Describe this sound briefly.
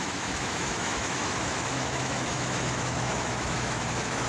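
Steady rush of creek water running over rocks.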